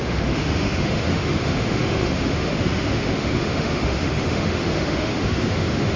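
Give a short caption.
Water pouring over a river weir and churning through white-water rapids below: a loud, steady rush that never changes, heaviest in its low rumble.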